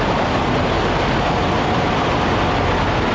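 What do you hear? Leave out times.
Steady engine noise of idling diesel semi trucks.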